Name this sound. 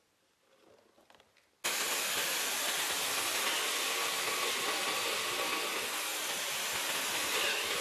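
drill press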